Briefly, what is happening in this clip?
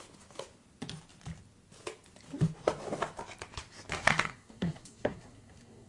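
Irregular crinkling and rustling with scattered light taps and clicks, from embroidery floss and its storage being handled and sorted.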